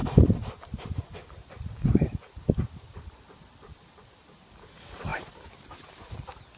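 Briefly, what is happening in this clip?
Hungarian Vizsla panting close up after running in.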